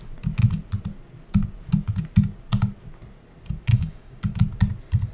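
Typing on a computer keyboard: irregular runs of quick keystrokes, with a short pause about two and a half seconds in.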